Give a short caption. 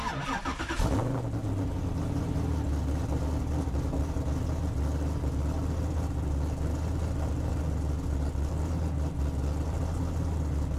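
Cold start of a sports coupe's engine.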